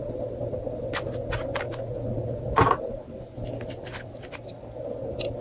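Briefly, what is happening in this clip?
Small clicks and taps of glass nail polish bottles and their brush caps being handled.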